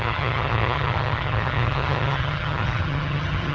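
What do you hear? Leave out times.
Airbus A380's four Rolls-Royce Trent 900 turbofans at takeoff thrust on the takeoff roll: a deep, steady rumble under a hissing roar.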